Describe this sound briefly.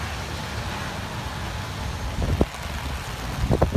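Wind buffeting the microphone in a steady low rumble outdoors in stormy weather.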